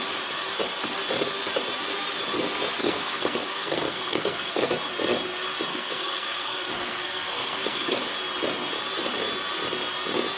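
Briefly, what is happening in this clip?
Electric hand mixer running steadily at one speed, its motor whining while the metal beaters knock irregularly against a plastic bowl as they break up cream cheese that is still cold from the fridge and crumbling rather than creaming.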